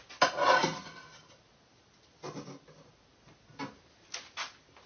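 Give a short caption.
Metal spoon and ladle clinking and scraping in a frying pan of stock: irregular short knocks with a few longer scrapes.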